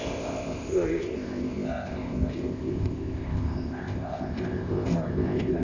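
Cairo Metro Line 1 train moving alongside the platform, with a low rumble and a motor whine that rises steadily in pitch from about halfway through as it gathers speed, plus a few sharp clicks. Voices of people on the platform are heard under it.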